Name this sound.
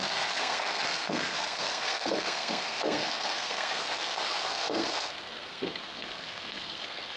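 frying food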